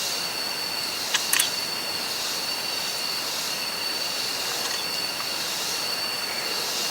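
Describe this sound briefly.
Tropical forest insects calling: two steady high-pitched trills at different pitches that never let up, with a few sharp clicks now and then.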